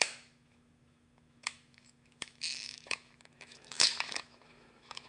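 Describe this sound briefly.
Plastic heat-shrink wrap being peeled and torn off an 18650 lithium-ion battery by hand, the old wrap coming off before the cell is rewrapped. It makes an irregular string of sharp cracks and short crinkling rustles.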